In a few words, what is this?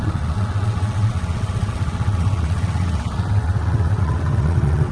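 golf cart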